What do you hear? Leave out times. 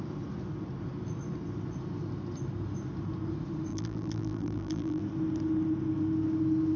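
Cabin noise of an Airbus A330 airliner taxiing after landing.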